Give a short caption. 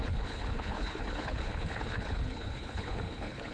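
Wind rushing over the microphone with a heavy low rumble, and scattered rattles and knocks of a mountain bike ridden over rough trail.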